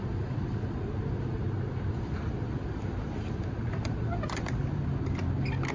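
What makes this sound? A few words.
vending machine lid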